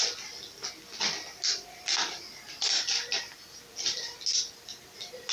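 Irregular small clicks and crinkles of packaging being handled and opened by hand, about a dozen short sharp sounds at uneven intervals.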